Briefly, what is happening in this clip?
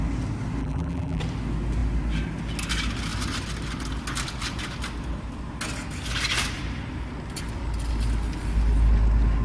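Compact metal-strip slitting machine running with a steady low hum.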